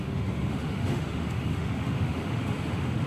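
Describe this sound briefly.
Steady, loud low rumble of a moving vehicle heard from inside its cabin, with no breaks or changes.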